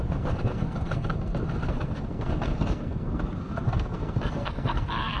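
Alpine coaster sled running fast along its rail: a continuous loud rumble and rattle of the wheels on the track, mixed with wind noise on the microphone.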